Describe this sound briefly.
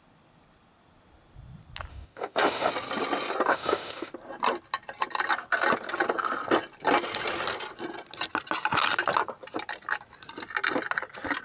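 Clear plastic insect boxes being handled.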